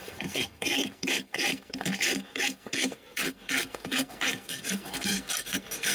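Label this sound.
hoof rasp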